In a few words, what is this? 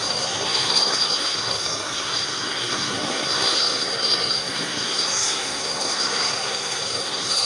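jet engine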